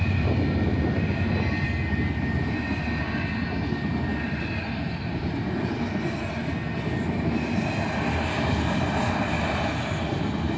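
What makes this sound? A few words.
freight train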